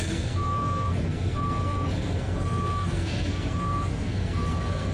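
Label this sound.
backup alarm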